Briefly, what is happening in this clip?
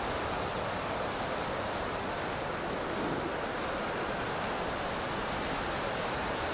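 Steady rush of airflow over an onboard Mobius camera on an HK BFG glider in flight.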